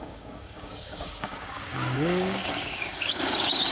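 High-pitched whine of an RC truck's 4000kV brushless motor and drivetrain as it drives over grass, faint at first, then wavering up and down in pitch and getting loud in the last second as the truck comes close.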